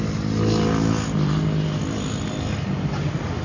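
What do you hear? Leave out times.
Road traffic.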